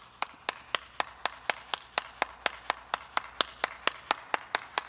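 One person clapping their hands steadily, about four claps a second.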